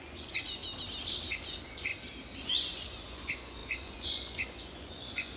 Thuin, Belgique - Birds in the forest
Anxious Great Spotted Woodpecker, lot of juvenile Great Tit, juvenile Eurasian Blue Tit, Robin, blackbird. 10:50 mn, it's a small fight.
Thuin, Belgium, 3 June 2018, ~10:00